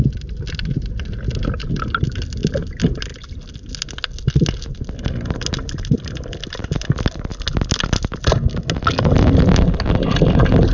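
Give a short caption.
Underwater sound picked up by a camera in its housing on a spearfishing dive: a low water rumble and gurgle.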